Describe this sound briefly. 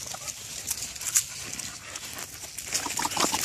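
Dry fallen leaves and grass crunching and crackling under footsteps and running dogs, a continuous rustle of small crackles. A few short dog whines come in.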